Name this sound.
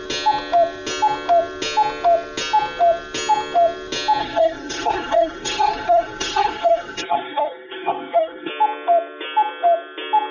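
clock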